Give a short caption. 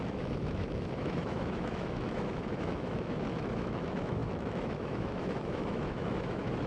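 Motorcycle riding at a steady cruising speed: engine running evenly with wind rushing over the microphone.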